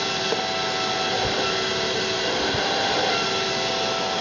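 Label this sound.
electric fan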